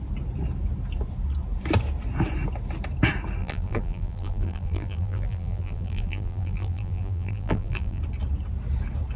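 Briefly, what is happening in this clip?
Close chewing and mouth sounds of a person eating a breaded buffalo wing, with scattered short clicks and crunches of the bites. A steady low hum runs underneath.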